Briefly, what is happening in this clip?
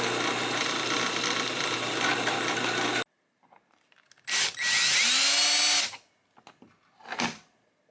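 A drill press runs steadily with its bit in the steel bar of a Dewalt trigger clamp.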